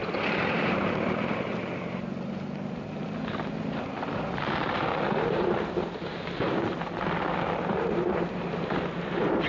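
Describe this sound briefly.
Heavy machinery rumbling with a steady low hum under a loud roar.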